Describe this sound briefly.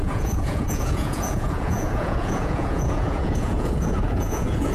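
Express train running at speed through a rock tunnel: a loud, steady rumble of the coaches' wheels on the rails.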